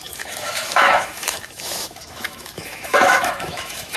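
A Rottweiler gnawing a giant scapula bone: two loud crunching scrapes of teeth on bone, about a second in and just after three seconds, with faint clicks of teeth between.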